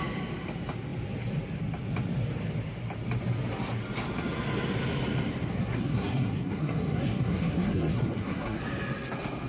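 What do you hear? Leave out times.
ÖBB class 4024 Talent electric multiple unit passing along the platform.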